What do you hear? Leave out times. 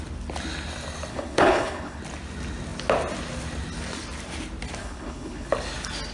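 Gloved hands working sausage meat and cheese in a plastic bowl, giving four sharp knocks of the mass against the bowl.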